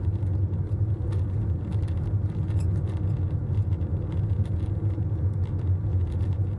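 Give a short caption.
Steady low rumble of a car driving at speed, heard from inside the cabin: road and engine noise with no distinct events.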